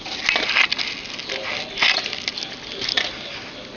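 Gumball-style kibble dispenser worked by a dog: a few sharp clicks and rattles as the lever is pushed and kibble drops into the dish, with a quick cluster of clatters near the end.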